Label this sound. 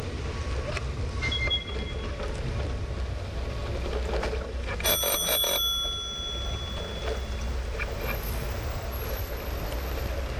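bicycle bell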